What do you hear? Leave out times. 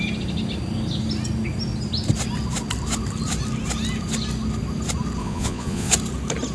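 Outdoor ambience of birds calling in short, repeated falling chirps over a steady high insect buzz.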